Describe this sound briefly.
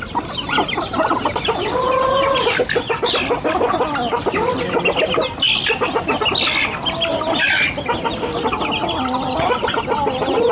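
A free-range flock of chickens, roosters, hens and chicks, clucking and calling continuously.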